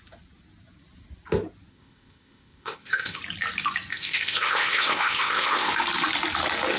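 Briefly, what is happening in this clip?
A sponge soaked in dish soap and washing powder being squeezed and kneaded in a sink of sudsy water: wet squelching and sloshing of thick lather, with foam dripping back into the basin.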